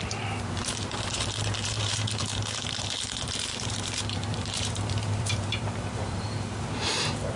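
Crinkling and rustling of hands handling small parts while reaching for a wire nut, with a brighter rustle about six and a half seconds in, over a steady low hum.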